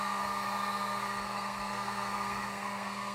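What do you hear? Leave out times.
Electric heat gun running steadily, blowing hot air to shrink heat-shrink tubing over a battery pack: a constant rush of air with a steady hum.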